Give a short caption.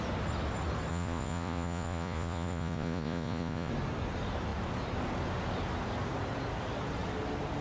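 Street ambience: a steady wash of traffic noise from passing motor vehicles.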